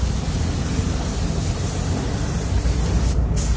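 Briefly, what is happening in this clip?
Compressed-air gravity-feed spray gun hissing steadily as it sprays paint onto truck body panels.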